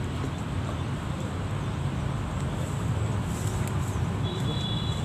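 Outdoor background noise: a steady low rumble, with a few faint clicks and one short high chirp about four and a half seconds in.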